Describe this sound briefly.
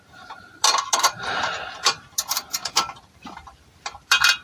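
Ratchet wrench clicking as it works loose a spring-loaded 10 mm bolt on an exhaust flange at the catalytic converter.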